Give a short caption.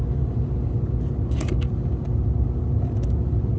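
Steady low rumble with a constant mechanical hum, with a few faint clicks and scrapes.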